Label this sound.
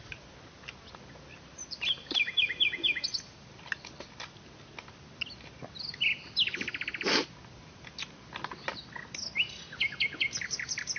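bird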